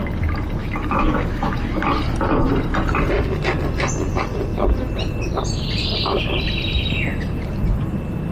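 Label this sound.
bird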